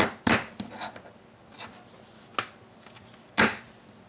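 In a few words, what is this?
rocker switch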